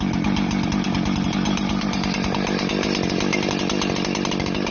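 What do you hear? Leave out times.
ICS 633GC gas concrete chainsaw's two-stroke engine running without cutting.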